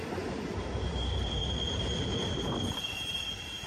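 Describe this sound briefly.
Empty intermodal well cars of a BNSF freight train rolling past close by.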